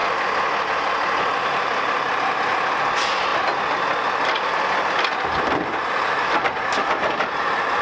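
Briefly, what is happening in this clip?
Peterbilt 320 garbage truck running with its engine held at a raised, steady speed and a steady whine from the hydraulics of its Dadee Scorpion automated side-loader arm.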